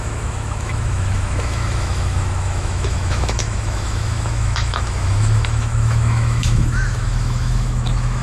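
A vehicle engine running with a steady low hum, with a few sharp clicks and taps about halfway through.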